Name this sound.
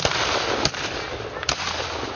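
musket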